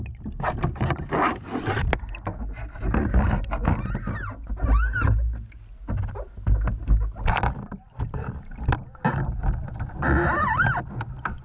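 Water sloshing, gurgling and splashing around a kayak-mounted action camera as it dips under the surface and comes out again, with irregular knocks and a low rumble of water against the housing.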